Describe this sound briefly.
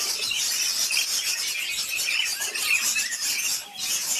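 Budgerigars chattering and warbling without a break, a dense high-pitched twittering.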